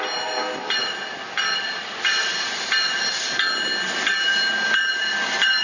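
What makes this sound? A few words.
freight train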